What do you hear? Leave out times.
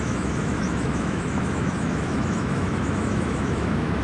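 Steady outdoor noise of wind and the Brenta river's flowing water.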